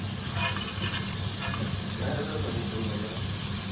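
Yam pieces deep-frying in hot oil in a kadai, a steady sizzle, with light scrapes and taps of a steel slotted skimmer stirring them and lifting them out.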